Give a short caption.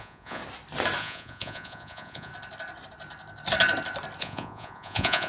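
Small clicks and scrapes of a plastic 6 V lantern battery casing being handled as its cells are worked loose, with a few louder clicks; some cells are stuck by crusty corrosion.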